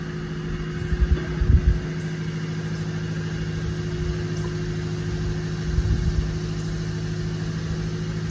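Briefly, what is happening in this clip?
An engine idling steadily with a low hum.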